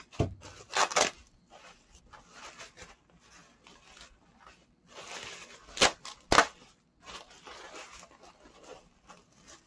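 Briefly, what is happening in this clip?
Plastic packaging being unwrapped by hand: a plastic mailer bag and bubble wrap rustling and crinkling, with irregular sharp crackles and clicks.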